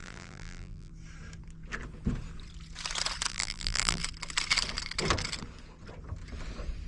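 A hooked speckled trout thrashing and splashing at the water's surface beside its popping cork, a burst of sharp splashes lasting a few seconds around the middle, as it is reeled in to the boat.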